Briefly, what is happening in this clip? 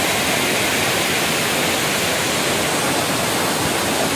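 Waterfall pouring steadily down a rock face: a constant, even rush of falling water.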